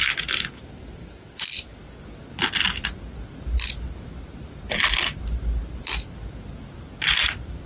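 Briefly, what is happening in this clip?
Flower-shaped sealing wax beads being handled, clicking and clattering against each other and their container.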